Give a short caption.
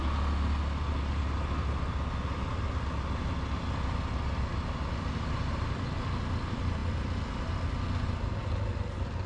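Motorcycle engine running steadily at low speed, with small engine traffic close around it.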